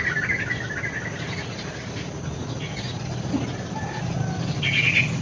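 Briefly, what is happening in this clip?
Small birds chirping in quick runs of high notes.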